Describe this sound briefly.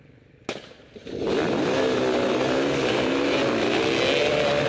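A pack of off-road dirt bikes racing.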